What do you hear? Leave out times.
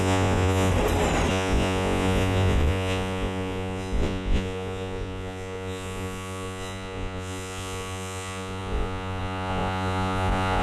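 KiYa E195 series rail-transport train rolling slowly past while being shunted.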